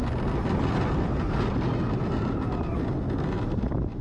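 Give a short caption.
Zierer steel roller coaster train running along its track, heard from the front seat: a steady rush of wind and wheel rumble, with a few short rising-and-falling whines along the way.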